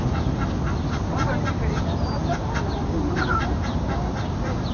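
Birds calling, many short chirps and a few longer calls, over a steady low outdoor rumble.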